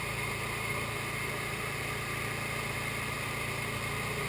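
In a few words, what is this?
aircraft engine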